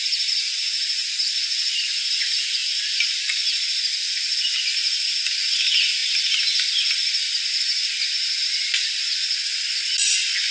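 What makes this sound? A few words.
camping stove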